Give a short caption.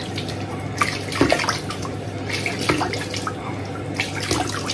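Splashing at a bathroom sink as a man wets his face with tap water.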